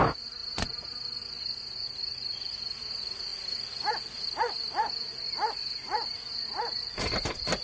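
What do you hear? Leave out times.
Steady, high-pitched chirring of insects, with bursts of rapid clicking breaking in several times.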